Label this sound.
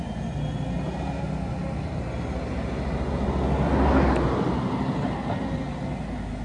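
vehicle engine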